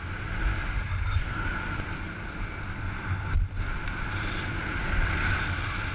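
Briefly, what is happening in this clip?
Wind buffeting a body-mounted action camera's microphone and skis sliding over groomed snow during a downhill run, with a few sharp knocks.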